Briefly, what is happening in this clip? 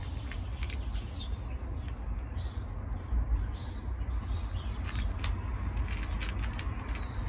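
A cat crunching dry kibble, a run of sharp clicks as it chews.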